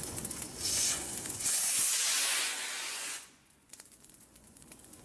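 A firework effect hissing loudly as it burns and rises, with one sharp pop about two seconds in. The hiss cuts off suddenly and gives way to faint scattered crackles.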